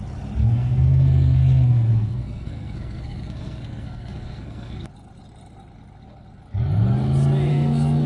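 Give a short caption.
Drag-race cars at the starting line doing a burnout.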